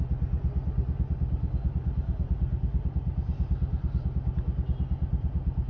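Motorcycle engine idling with a steady, rapid low throb, heard from inside a car stopped just behind it.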